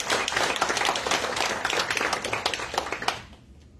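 Audience applauding: dense, steady hand clapping that dies away quickly about three and a half seconds in.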